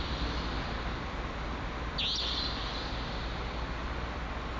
Wufu 4th Rd., Yancheng Dist., Kaohsiung City - Bird and Traffic sound
Night street, Bird sound, Traffic sound
Yancheng District, Kaohsiung City, Taiwan, 25 April, 00:19